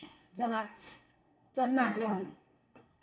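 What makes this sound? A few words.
spoon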